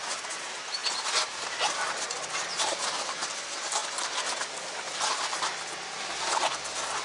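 Handling noise of a bicycle tyre and inner tube being worked off the wheel: irregular rubbing, rustling and light scrapes of rubber, with a few sharper clicks.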